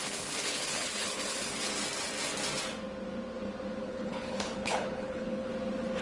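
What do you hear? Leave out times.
Wire-feed MIG welder welding steel square tubing into a frame: several bursts of steady crackling arc sizzle.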